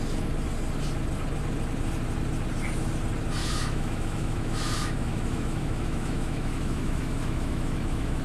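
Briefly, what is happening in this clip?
Scania OmniLink CL94UB city bus running, a steady engine and drive drone.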